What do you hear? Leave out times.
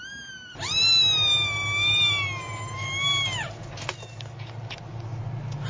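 Kitten meowing: a short rising meow.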